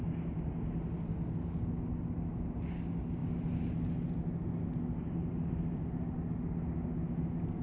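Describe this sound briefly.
A steady low hum and rumble from an unseen motor or traffic, with a few soft swishes of small waves against a kayak hull rocking on the chop.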